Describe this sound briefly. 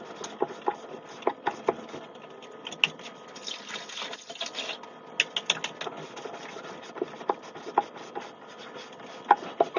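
Cloth scrubbing and wiping along the top of kitchen cabinets, with many small knocks and taps scattered throughout.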